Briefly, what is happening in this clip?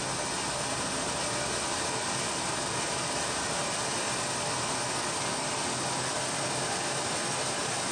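Pink noise test signal from a measurement analyser's generator, played steadily through the Beta Three U15a loudspeaker being measured while a transfer-function trace is captured.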